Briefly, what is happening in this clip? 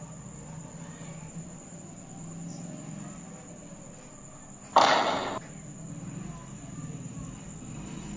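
Steady high-pitched trill of crickets over a low hum.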